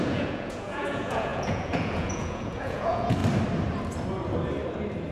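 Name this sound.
referee whistle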